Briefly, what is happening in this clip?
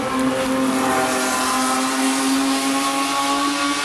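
A historic race car's engine running hard as it passes on the circuit.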